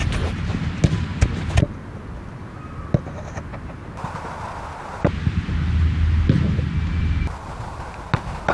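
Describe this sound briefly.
Football being kicked and caught: about a dozen sharp single ball strikes, some in quick pairs.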